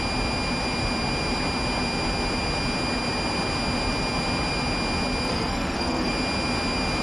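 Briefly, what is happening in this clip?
Steady flight-deck noise of a Boeing 737-700 taxiing in with its jet engines at idle: an even rush with two faint, steady high whines.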